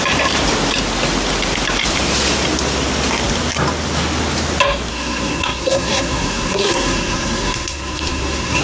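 Scattered clicks, cracks and knocks of a raw spiny lobster's shell being pulled apart by hand and a knife tapping and scraping in a metal pan, with one sharper knock about halfway through.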